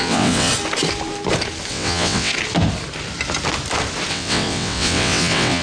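Boot footsteps and scuffs on a floor, with a single heavy knock about two and a half seconds in.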